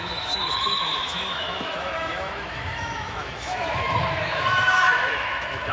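Gym full of indistinct voices from players and spectators, with a ball bouncing on the hardwood floor a few times.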